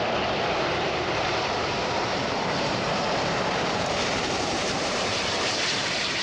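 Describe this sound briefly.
Singapore Airlines Airbus A380's four Rolls-Royce Trent 900 jet engines, loud as the airliner passes low on final approach.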